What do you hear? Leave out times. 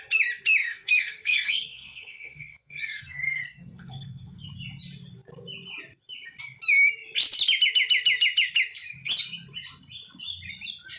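Olive-winged bulbul (kapas tembak) singing loud, harsh phrases of rapid chattering notes in about five bursts, with softer single calls between them.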